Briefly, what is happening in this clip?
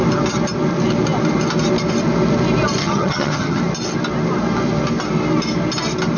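A large batch of pork fried rice sizzling in a wok while a spatula stirs and tosses it, with frequent irregular scrapes and clinks against the pan.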